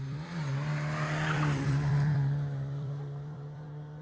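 Rally car driving past at speed on a tarmac special stage, its engine held at high revs with a brief rise in pitch about half a second in. The sound peaks about two seconds in and then fades as the car pulls away.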